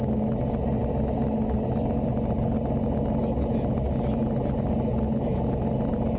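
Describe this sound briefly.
Slingsby T-67 Firefly's piston engine and propeller running as the plane taxis, heard from inside the cockpit.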